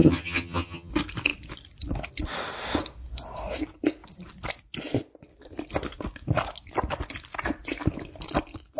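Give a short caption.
Close-miked wet mouth sounds of someone slurping and chewing saucy noodles: irregular smacks, sucks and clicks.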